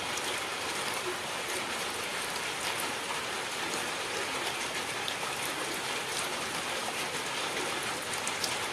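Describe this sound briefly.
Light drizzle falling steadily on a puddle and wet ground, an even patter of many small drop ticks.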